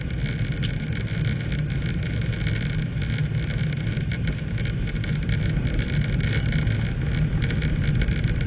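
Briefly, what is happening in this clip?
Steady in-cabin noise of a Boeing 737-800 airliner descending on approach.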